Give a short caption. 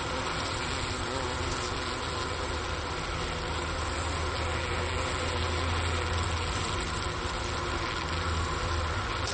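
Honeybee winter cluster humming steadily inside the hive: a low drone with higher overtones above it, picked up close at the inner-cover hole.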